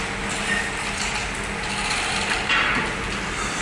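Metal rattling and scraping from a wheeled foundry ladle cart being pushed across the floor, in short irregular bursts over a steady low workshop hum.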